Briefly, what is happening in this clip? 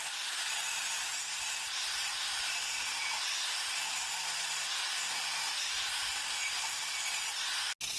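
Electric angle grinder running with an abrasive disc against a sword's metal handle collar and wooden grip, in a steady grinding hiss.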